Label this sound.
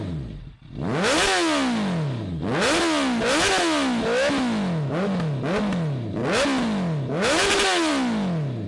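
motorcycle exhaust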